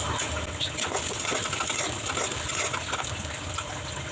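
Sliced onions and whole spices frying in soybean oil in a kadai: faint, irregular crackling and spitting of the hot oil.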